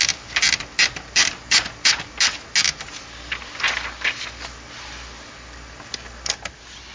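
Smith Corona typewriter's platen being turned by its knob, the line-space ratchet clicking about three times a second for about three seconds as the typed sheet is rolled out. This is followed by a softer rustle and two more clicks near the end.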